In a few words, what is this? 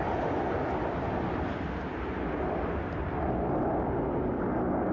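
airplane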